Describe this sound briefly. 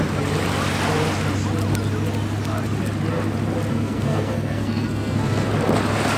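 Small waves washing onto a sandy beach, with wind on the microphone and indistinct voices in the background.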